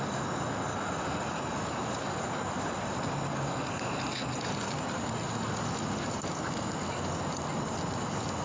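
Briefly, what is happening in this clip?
Steady high chirring of night insects.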